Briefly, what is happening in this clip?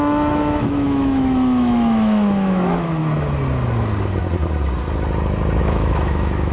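Motorcycle engine held at high revs, its pitch rising slightly.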